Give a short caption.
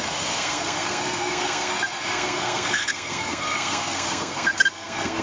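1998 International water truck running with its spray system on: a steady rushing hiss of water from the front spray bar over the engine and pump.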